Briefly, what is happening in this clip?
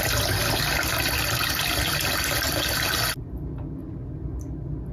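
Bathroom sink tap running, its stream splashing over a waterproof phone case held under it in the basin.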